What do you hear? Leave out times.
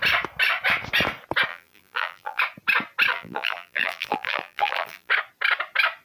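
Chukar partridge calling: a long series of short, rapidly repeated notes.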